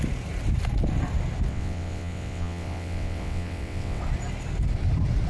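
Wind buffeting the phone's microphone as a low, uneven rumble, growing stronger near the end, with faint voices.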